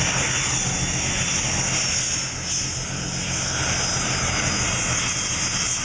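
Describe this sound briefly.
Boeing 737 jet engines on approach.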